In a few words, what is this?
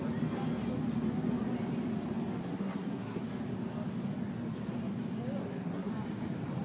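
race car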